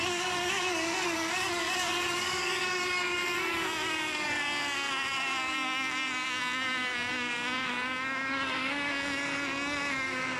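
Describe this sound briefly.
Radio-controlled race boat engines running at speed with a high, buzzing tone.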